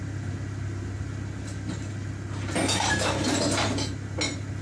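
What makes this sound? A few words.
cloth handling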